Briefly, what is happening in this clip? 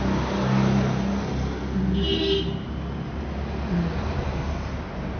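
Road vehicle engine rumble swelling as it passes and fading away.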